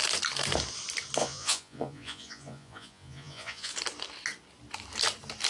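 Chewing a mouthful of white chocolate Lion bar, with faint irregular clicks and crackles bunched near the start and again near the end, along with the bar's wrapper rustling in the hands.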